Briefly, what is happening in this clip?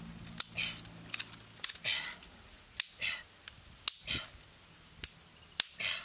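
Dry sticks and twigs snapped and broken by hand.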